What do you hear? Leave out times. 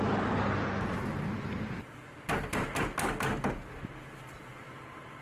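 Road traffic passing.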